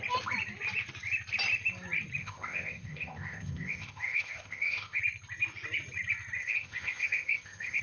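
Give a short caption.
Small birds chirping rapidly and continuously, over a steady high-pitched whine.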